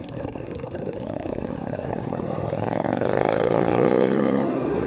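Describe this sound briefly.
Sport motorcycle's engine accelerating hard from a stop through the gears, its pitch climbing in rising sweeps as wind rush builds on a helmet-mounted microphone.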